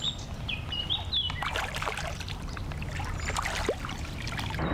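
Water lapping and splashing around a small pontoon fishing boat, with light knocks and a louder splash near the end. Birds chirp during the first second or so.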